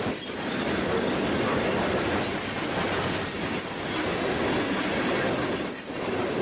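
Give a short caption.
Freight train of ore hopper cars rolling past at close range: a steady rumble of steel wheels on rail, broken by irregular clacks as wheels cross the rail joints.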